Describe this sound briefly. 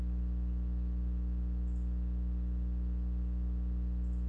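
Steady low electrical hum with a stack of overtones, unchanging throughout, with a few faint scattered clicks over it.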